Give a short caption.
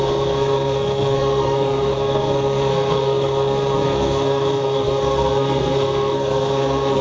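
Two Siemens Siwamat washing machines running together, their drum motors giving a steady mechanical hum with several held tones.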